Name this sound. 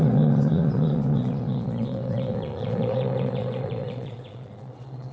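engine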